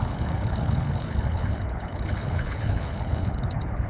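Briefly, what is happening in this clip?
Penn Authority 5500 spinning reel clicking rapidly under the pull of a large wels catfish on the line.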